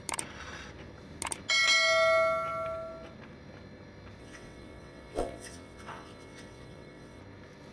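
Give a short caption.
An eating utensil clinking and scraping against a plate of noodles, in scattered single strikes and small clusters.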